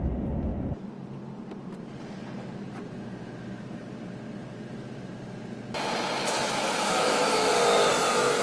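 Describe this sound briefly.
Road and engine rumble inside a pickup's cab while driving.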